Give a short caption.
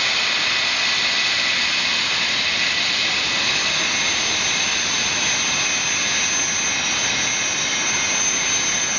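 English Electric Lightning's twin Rolls-Royce Avon turbojets running at taxi power as the jet taxis past: a steady, loud whine made of several high tones over a jet rush.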